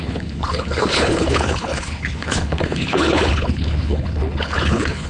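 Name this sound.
fish splashing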